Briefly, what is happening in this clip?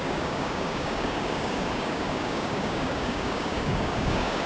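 Steady, loud rush of a fast mountain river's whitewater rapids close by.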